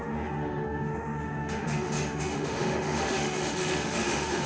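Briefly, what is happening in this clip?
Semi-automatic noodle-making machine running: its motor and roller drive give a steady hum with a low rhythmic rumble.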